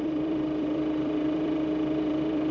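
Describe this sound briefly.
A 2003 Orion VII transit bus's Cummins C Gas Plus CNG inline-six running under way, heard from inside the bus. A steady whine rides over the engine and road rumble.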